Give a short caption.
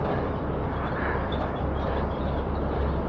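Steady wind rumble and road noise on a bicycle-mounted action camera's microphone while riding.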